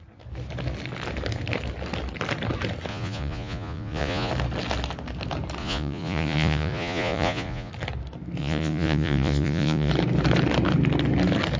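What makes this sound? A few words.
plastic bag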